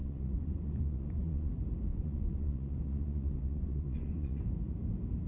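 Steady low rumble inside the cabin of an Airbus A320 airliner, with a few faint clicks.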